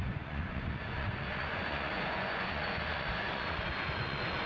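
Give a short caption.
Jet airliner's engines running as it flies by.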